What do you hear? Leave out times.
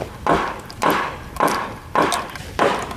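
Repeated blows on the back of a steel hatchet driven as a wedge into a fresh green tan oak log to split it, each a sharp knock with a short ring.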